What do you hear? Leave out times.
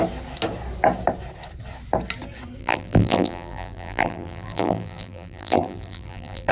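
Wooden rolling pin rolling out dough on a round wooden board (chakla), with irregular sharp wooden clacks and knocks as the pin is pushed and repositioned, and some soft rubbing.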